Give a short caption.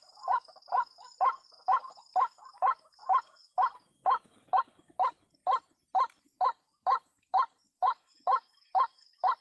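White-breasted waterhen calls.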